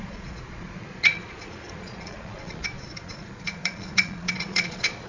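Small metal parts of a bicycle bell clicking and clinking as the bell is reassembled by hand, each click leaving a brief high ring from the bell. One sharper click comes about one and a half seconds in, then a quick run of clicks near the end.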